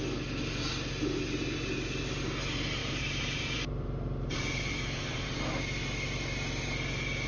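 Compressed-air undercoating gun hissing as it sprays Fluid Film oil through a flexible wand with side holes into a boxed-in truck frame. The spray starts just after the beginning and pauses for about half a second near the middle, over a steady low machine hum.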